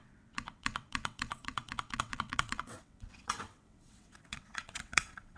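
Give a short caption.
Typing on mechanical keyboards in turn: a Tofu 60% with lubed Gateron Black Ink switches and modded stabilizers, and a Keychron Q2 with Gateron Pro Brown switches and stock stabilizers given extra lube.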